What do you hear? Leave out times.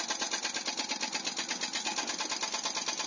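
Soosan SB43 hydraulic breaker on a backhoe arm hammering its chisel into the ground in rapid, even blows.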